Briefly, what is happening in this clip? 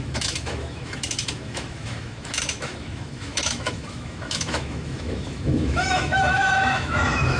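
Sharp, irregularly spaced metal clicks of a socket wrench being worked on a bolt.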